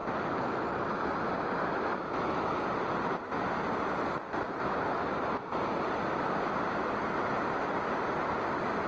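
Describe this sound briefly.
Steady rush of flowing water, unbroken except for several very short dropouts.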